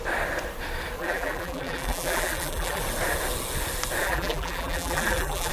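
A cyclist breathing hard in a steady rhythm, about two breaths a second, working up a climb. Underneath is a low rumble of wind and tyres on a gravel road.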